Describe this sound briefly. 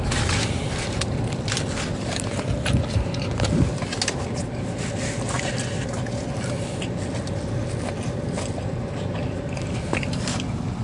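Close-up biting and chewing of a burger.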